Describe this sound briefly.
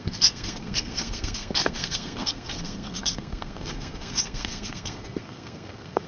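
Irregular rustling and scratching of clothing against a clip-on microphone, with small scuffs and knocks, as a person walks while carrying plant trays.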